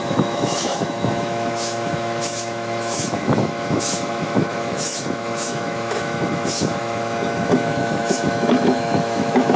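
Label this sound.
hammer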